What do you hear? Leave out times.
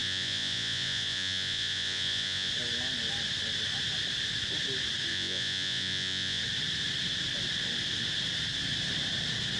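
Steady, unbroken high-pitched insect chorus buzzing at an even level, with faint low sounds now and then beneath it.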